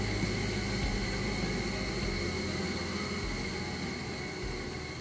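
Steady, loud drone of running plant-room machinery with a constant high-pitched whine over a low rumble, fading gradually toward the end.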